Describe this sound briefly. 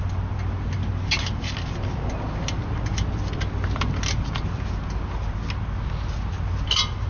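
Hand tools clinking and clanking against metal, in irregular sharp knocks, while working on the valve covers of a Detroit Diesel 8V92 engine, over a steady low hum.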